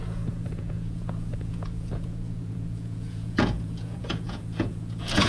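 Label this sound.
power ratchet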